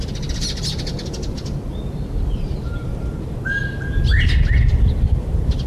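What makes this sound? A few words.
bobwhite quail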